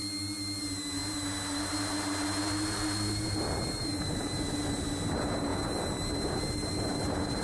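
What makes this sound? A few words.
tricopter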